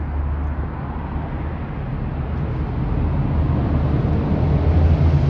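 Steady low rumble of street background noise, growing a little louder over the last couple of seconds.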